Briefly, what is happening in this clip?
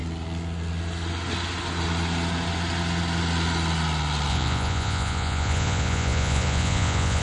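Mahindra 575 DI tractor's four-cylinder diesel engine working hard under load, hauling a heavily loaded soil trolley.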